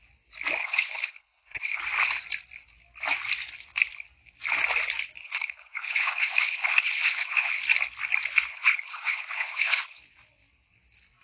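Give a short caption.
Water splashing and sloshing in a plastic tub as a baby monkey is washed by hand.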